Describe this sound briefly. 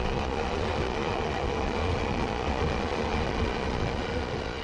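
A 209 series electric train (the B.B.BASE set) passing at speed, its wheels running over the rails with a steady whine of several tones.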